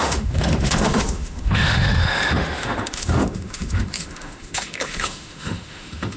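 Water splashing and sloshing in irregular strokes, busiest and loudest in the first two and a half seconds, then thinning out to scattered small splashes.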